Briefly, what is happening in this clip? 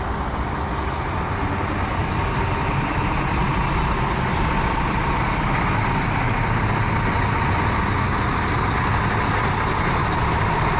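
2008 International 7600 dump truck's diesel engine running.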